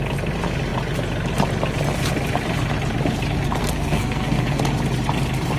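Tractor engine running steadily at idle some way off, a low even hum, with faint scattered clicks over it.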